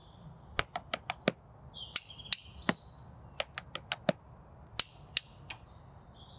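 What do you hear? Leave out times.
Wooden sticks tapped against a tree trunk and clicked together, playing a repeating rhythm of sharp wooden knocks.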